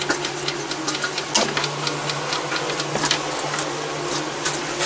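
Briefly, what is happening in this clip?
Aluminium antenna rods, plastic element brackets and pliers handled on a wooden table: scattered clicks and clinks as parts are fitted and set down, over a steady low hum.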